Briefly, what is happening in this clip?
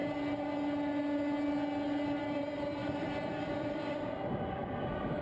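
Fire engine driving through a road tunnel, heard from inside the cab: a steady engine drone with road rumble.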